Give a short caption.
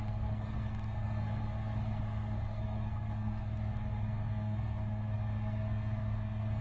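SYM Citycom S 300i scooter's single-cylinder engine running at a steady cruising speed, an even drone, with wind rumbling on the microphone.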